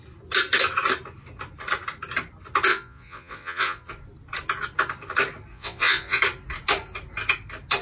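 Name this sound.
hand tools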